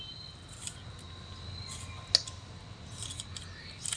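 A 3x3 Rubik's cube being turned by hand: a few irregular plastic clicks as the layers snap round, the sharpest about two seconds in and a small cluster near the end.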